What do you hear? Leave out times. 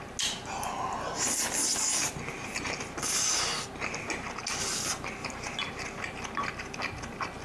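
Close-miked eating sounds: a person chewing and slurping spoonfuls of stew and rice, with sharp clicks of a spoon against a small bowl throughout.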